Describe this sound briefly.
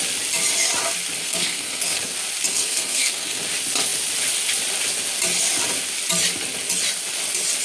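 Shredded rupchand (pomfret) fish with onion and chilli sizzling as it dry-fries in a kadai.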